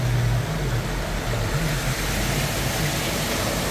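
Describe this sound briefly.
Floodwater rushing across a street while cars drive through it, tyres splashing and throwing up spray over a low engine hum.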